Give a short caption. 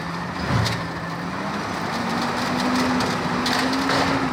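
Peterbilt 320 garbage truck with an Amrep automated side-loader arm at work: the diesel engine revs up and down again and again as the hydraulic arm cycles, with sharp knocks and clatter from the arm and the plastic carts.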